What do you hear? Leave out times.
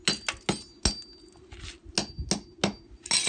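Sharp clinks and clatter of hard broken plastic and small fragments being handled and tossed on concrete while copper wire is stripped out by hand.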